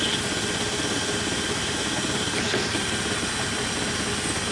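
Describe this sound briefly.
Hardinge lathe running steadily, its spindle turning a part in the collet with a constant mechanical whir and several steady whining tones. A few faint brief noises stand out over it.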